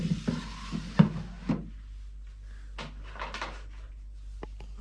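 Food dehydrator tray being slid into its rack: a scraping slide with several clacks, the loudest about a second in. A second short run of clatter comes about three seconds in, followed by a couple of light clicks.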